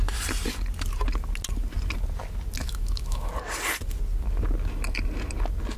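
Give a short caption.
Close-miked wet chewing and mouth sounds of eating soft strawberry crepe cake and whipped cream, with many small clicks and smacks, and now and then a fork scraping cream off the wooden board.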